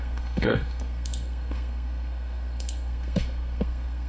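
A few short, sharp clicks of a computer mouse, the loudest a little after three seconds in, over a steady low hum.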